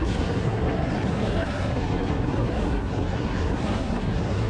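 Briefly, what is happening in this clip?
Steady wind buffeting the microphone of an open speedboat running fast across the sea, over the drone of the boat's engine and water rushing along the hull.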